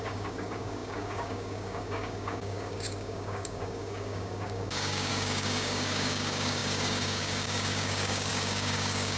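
Bench polisher with a brass wire brush wheel. A low steady hum at first, then about five seconds in a much louder steady whirring hiss as a small brass screw collar held in pliers is wire-brushed on the spinning wheel. The hiss stops abruptly near the end.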